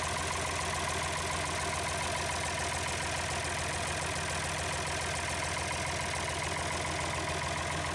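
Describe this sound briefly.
Ford 4000 three-cylinder diesel tractor engine idling steadily, run stand-alone out of the tractor.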